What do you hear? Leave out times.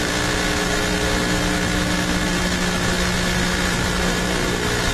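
Steady electrical hum and hiss with a faint buzz, with no sound from the scene itself.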